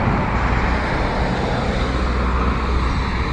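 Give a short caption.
Road traffic noise.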